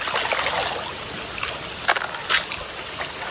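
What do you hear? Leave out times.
River water sloshing and splashing in repeated surges as a large gold pan is swirled and dipped at the surface, washing sand over its rim.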